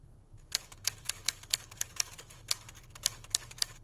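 Typewriter keys striking: about a dozen sharp clacks at an uneven typing pace, starting just under a second in. It is the sound of a line of text being typed out.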